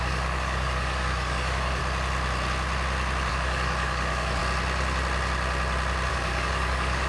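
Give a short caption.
John Deere 8310 tractor's six-cylinder diesel engine running steadily as it drives a Grimme SE 150-60 twin-row potato harvester, whose machinery runs along with it. The sound is an even, unbroken drone with a few higher steady tones above it.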